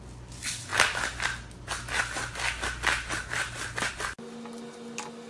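Hand-held spice mill twisted to grind salt and pepper, a quick run of crunching clicks about five a second that stops abruptly about four seconds in. A steady low hum follows.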